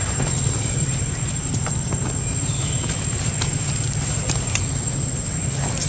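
Forest-floor ambience: a steady high-pitched whine over a low hum, with a few faint clicks and rustles of dry leaves as the monkeys shift about, two of them close together about four and a half seconds in.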